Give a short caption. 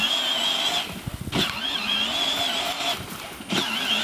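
Electric motor and gearbox of a Barbie Jeep battery ride-on toy whining as it drives, a high steady whine with a slightly wavering pitch.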